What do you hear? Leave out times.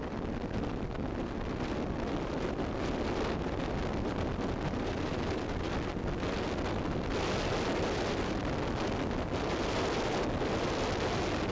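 Onboard sound of a Formula Monza 875 single-seater's engine running hard at speed, mixed with heavy wind buffeting on the microphone.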